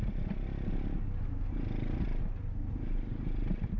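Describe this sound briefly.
Dirt bike engine running while the bike is ridden along a trail, its pitch rising and falling with the throttle.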